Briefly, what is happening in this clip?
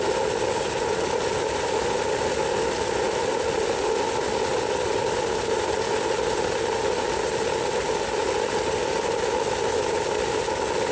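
Water spraying steadily from a hose onto wet mulch against a house foundation in a water test for seepage, an unbroken rushing hiss.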